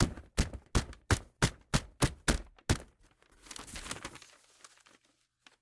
Paper-covered Cardboard Impacts
Recording of me punching paper taped to a cardboard box full of VHS tapes in plastic shells, using a TASCAM DR-05X. Silences between hits removed in Audacity, used as sweetener for piñata impacts
You're welcome to share links to your work featuring this sound in the comment section.
While I appreciate and encourage you to credit this account in your work, it's not necessary.
cardboard, foley, hit, impact, paper, pinata, punch, thud